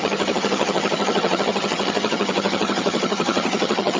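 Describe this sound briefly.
A sawmill's large circular saw, a 60 cm blade with zigzag-set teeth, running steadily while ripping a squared timber lengthwise into planks. It makes a loud, continuous whining hiss that strengthens and eases a couple of times as the cut goes on.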